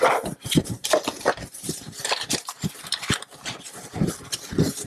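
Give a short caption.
A paper towel wiped in quick strokes across a lab countertop: an irregular run of rubbing and scuffing sounds.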